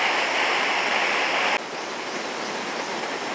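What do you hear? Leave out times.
Iwatani Junior Compact cassette-gas burner running with a steady hiss under a small pan of water being brought to the boil.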